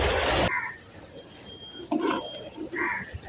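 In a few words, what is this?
bird chirps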